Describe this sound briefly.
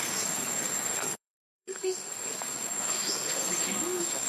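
Outdoor ambience: a steady high-pitched insect whine over a background hiss, with scattered short rising chirps.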